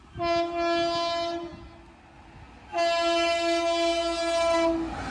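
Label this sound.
train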